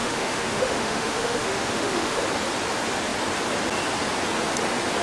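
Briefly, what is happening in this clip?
A steady, even rushing noise, like running or falling water, with no rhythm or change, and faint voices in the background.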